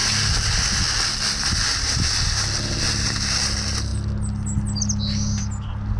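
A steady hiss that stops abruptly about four seconds in, over a low steady hum; a few short high chirps, like a small bird's, follow about a second later.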